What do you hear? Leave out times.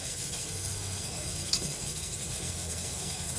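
Steady hiss under the faint sounds of a person eating rice and fish with their fingers.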